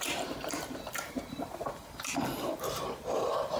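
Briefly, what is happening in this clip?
A man chewing and smacking his lips close to the microphone as he eats chicken gizzards and noodles: many short wet clicks throughout.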